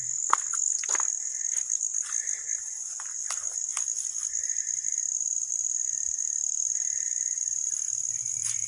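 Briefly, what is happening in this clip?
Steady high-pitched insect chorus in summer woods, running unbroken. Over it come the hiker's footsteps on the dirt trail.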